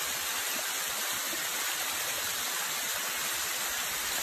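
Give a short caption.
Waterfall spilling in thin sheets down stepped rock ledges: a steady, bright hiss of falling water.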